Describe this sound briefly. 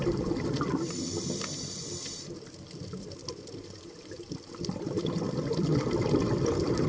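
Scuba diver breathing through a regulator underwater.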